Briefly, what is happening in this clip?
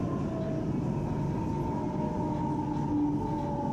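Interior running noise of a High Capacity Metro Train, an electric suburban train, heard from inside the carriage: a steady rumble of wheels on rail, with several faint whining tones slowly shifting in pitch.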